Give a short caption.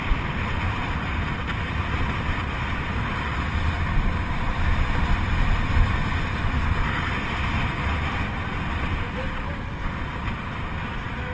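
Steady rush of wind on the microphone over a low rumble, the sound of a track bike riding around a velodrome.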